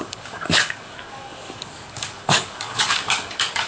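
A dog making a few short sounds while being rubbed, with two sharp sudden sounds, the loudest near the start of the second second. Near the end comes a run of quick clicks as it gets to its feet on the wooden floor.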